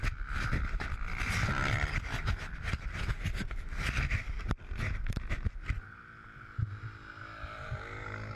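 Dirt bike engine running hard, buried under heavy wind buffeting and knocks on the bike-mounted camera's microphone. About five and a half seconds in it drops to a quieter, steadier engine note that climbs a little before fading near the end.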